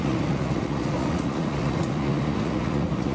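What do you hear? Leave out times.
Steady cabin rumble of an Airbus A320 rolling along the ground, engine and wheel noise heard through the window seat.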